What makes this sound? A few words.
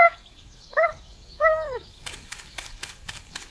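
animal call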